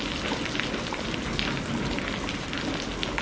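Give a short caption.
Steady heavy rain, with dense drops pattering and an intermittent low rumble of distant thunder.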